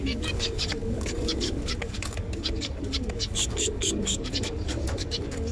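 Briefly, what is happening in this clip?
Pigeons cooing continuously in a low, wavering murmur.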